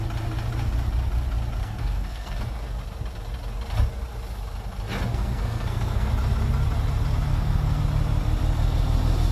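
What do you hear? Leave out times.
Diesel engines of a loaded dump truck and a small crawler bulldozer running steadily.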